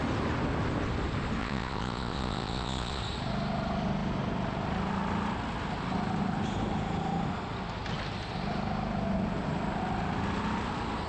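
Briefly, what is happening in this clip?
Go-kart running flat out on an indoor track, heard from onboard: the motor's whine rises and falls in pitch as the kart accelerates out of corners and lifts into them.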